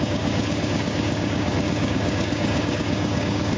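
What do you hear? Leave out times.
GE AC4400CW diesel locomotive's 16-cylinder GE 7FDL engine working hard under heavy load, hauling a double-stack train: a loud, steady exhaust drone with a fast throb.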